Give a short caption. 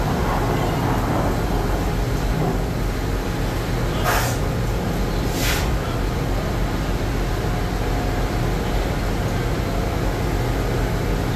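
Steady, loud low drone of a processor trawler's machinery, unbroken throughout.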